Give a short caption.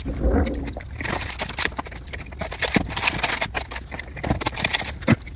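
Aluminium foil and a takeout box crinkling and rustling as a pupusa is torn apart and picked up to eat, with a few sharp clicks.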